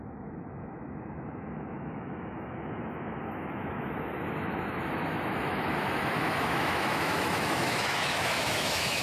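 High-speed train approaching and passing at speed: a rushing noise of wheels on rail and air that swells steadily and is loudest about seven and a half seconds in, easing slightly, then building again at the very end.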